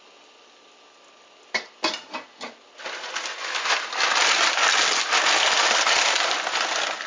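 A few sharp clinks as a glass pot lid is lifted off a pan of boiling water. From about two and a half seconds in, a loud crackly rustle follows as a plastic packet of dry chowmein noodles crinkles and the noodles are poured into the boiling water.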